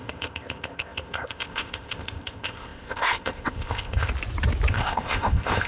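Rapid, even clicking, about seven a second, for roughly the first three seconds. Then a hen gives a short squawk and footsteps scuff and thud through dry leaves and dirt as she is chased.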